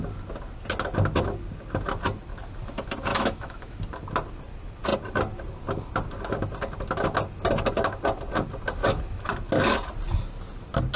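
Irregular clicks and taps of a 1/4-inch hand tool unscrewing a nut from the plastic inner wall of a refrigerator.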